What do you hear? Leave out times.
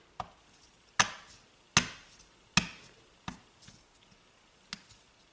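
Metal parts knocking and clacking against an aluminium starter motor housing as a part is worked and lined up into it by hand.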